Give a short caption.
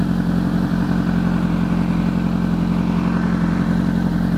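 Honda CBR1000RR's inline-four engine idling steadily at full operating temperature while air is bled from its freshly refilled cooling system. The coolant is at about 222, and the owner suspects an air bubble in the system.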